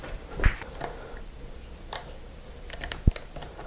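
A few small clicks and taps of a screwdriver being handled and fitted into a bass guitar's bridge saddle screw, ready to move the saddle back because the string plays slightly sharp. A single dull knock about three seconds in.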